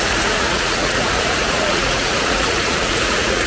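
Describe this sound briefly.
Waterfall water babbling and rushing, a steady, even noise without change.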